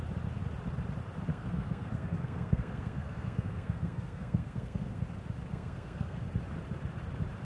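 Low, steady rumble of Space Shuttle Endeavour's rocket engines during ascent, with a few faint clicks.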